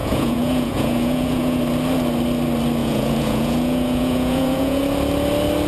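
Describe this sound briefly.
Onboard sound of a speedway saloon car's V8 engine racing on a dirt oval.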